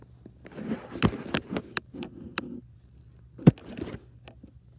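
Handling noise on a phone's microphone as a cat's fur and a hand rub against it: rustling and scraping for the first couple of seconds, then several sharp knocks, the loudest a little past halfway.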